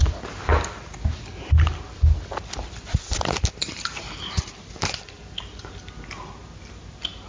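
Handheld phone being moved around and covered, its microphone picking up irregular soft thumps and rubbing, then a few sharp clicks and scrapes about two and a half to four and a half seconds in, fading to faint rustle near the end.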